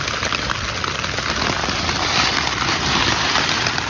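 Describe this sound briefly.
Steady rain falling on a tent and the wet granite around it: an even hiss scattered with the ticks of single drops.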